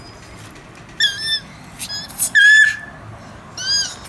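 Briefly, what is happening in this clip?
A small pet, likely a guinea pig, gives a series of short, high-pitched squeaks in bursts, about seven in all.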